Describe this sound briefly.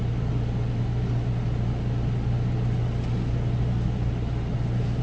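Semi truck's diesel engine running, heard from inside the cab as a steady low drone that holds one pitch.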